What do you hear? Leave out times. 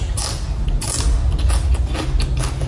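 Close-up crunching and chewing of crisp raw green vegetables, a string of irregular crunches over a steady low hum.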